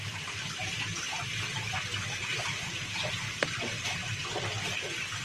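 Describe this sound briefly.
Kitchen tap running steadily into a sink while frog meat is rinsed under it, with a few light knocks from handling.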